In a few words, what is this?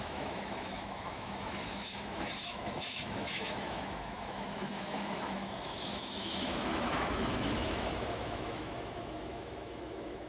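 train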